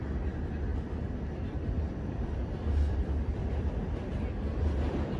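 Steady low rumble of a moving vehicle, with a noisy haze above it and no clear breaks.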